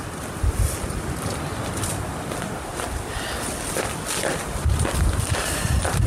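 Footsteps on dry grass coming closer, faint at first and louder with a cluster of thumps and rustles in the last two seconds.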